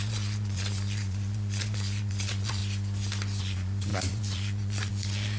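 Sheets of paper being leafed through and handled, a string of short crisp rustles over a steady low electrical hum.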